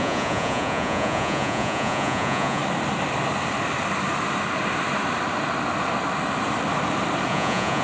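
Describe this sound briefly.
Boeing 737-300's two CFM56-3 turbofan engines running as the jet taxis and turns.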